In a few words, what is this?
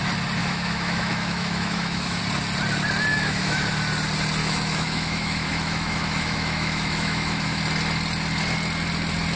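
vehicle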